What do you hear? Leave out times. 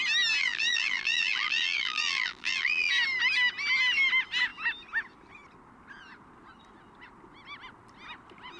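A flock of gulls calling over one another in many overlapping cries, over a steady wash of sea noise.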